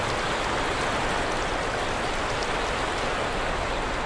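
Shallow stream flowing over a pebble bed, a steady even rush of water.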